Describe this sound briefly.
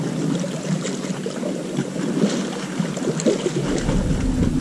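Sea wash along the shore with wind on the microphone, a steady rushing noise with a few faint ticks.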